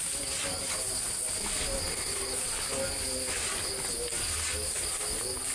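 Steady high-pitched chirring of crickets or similar insects, with a few faint knocks.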